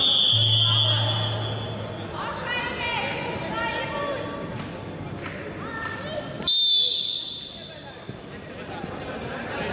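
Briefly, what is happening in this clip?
Three short, shrill referee's whistle blasts over the murmur of voices in an indoor wrestling arena.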